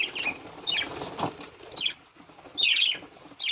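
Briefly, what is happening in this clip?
A flock of budgerigars giving many short, quick chirps, with wing flapping among them.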